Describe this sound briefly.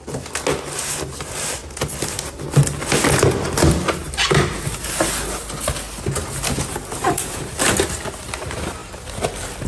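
Cardboard box and plastic packaging being handled while a portable generator is unpacked: flaps and packing card pulled about, plastic wrap crinkling, with irregular knocks and bumps.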